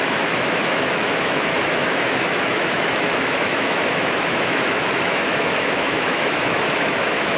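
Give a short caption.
Heavy rain falling steadily on leaves and roofs, a dense, even hiss, with runoff pouring off a roof edge.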